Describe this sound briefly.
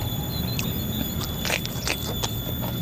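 Steady high-pitched 'nging' whine of an animal, held on several level tones, under close-up chewing and eating by hand.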